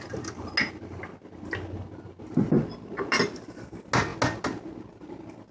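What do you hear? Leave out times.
Eggs being cracked and tipped into a ceramic mixing bowl: a series of irregular sharp taps and knocks of eggshell and a small ceramic dish against the bowl.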